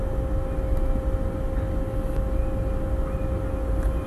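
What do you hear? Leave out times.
Steady background hum of the recording setup, a constant tone over a low rumble.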